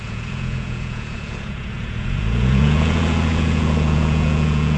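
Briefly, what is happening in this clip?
Two-door Jeep Wrangler's engine revving as it drives through shallow water and ice, its pitch rising and falling again and again.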